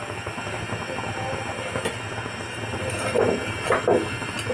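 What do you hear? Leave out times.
A metal spatula knocking against the griddle and stove grate as a ragi roti is lifted and flipped: a few short knocks.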